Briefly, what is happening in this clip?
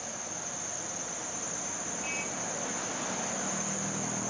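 Road traffic on a climb: cars and motorcycles passing.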